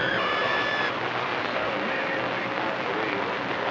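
CB radio receiver on channel 28 open on the band, giving a steady hiss of skip static with faint whistle tones near the start and faint, garbled distant voices beneath the noise.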